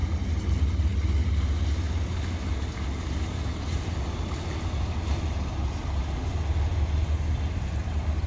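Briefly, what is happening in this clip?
Boat engine running with a steady low drone, with water and wind noise over it.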